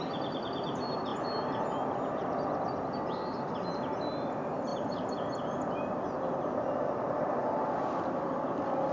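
Long double-stack intermodal freight train rolling away on the rails, a steady rumble of steel wheels on track. Small birds chirp on and off over it.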